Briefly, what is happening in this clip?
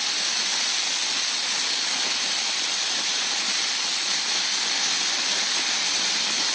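BAE Hawk T1 jets' Rolls-Royce Turbomeca Adour turbofans running as the jets taxi, a steady high whine and hiss.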